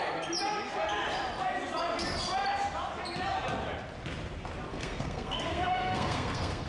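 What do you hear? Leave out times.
Basketball game in a gym.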